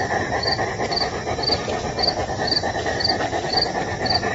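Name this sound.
insect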